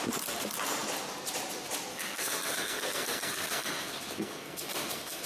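Airsoft electric guns firing on full auto in several bursts of rapid clicking shots.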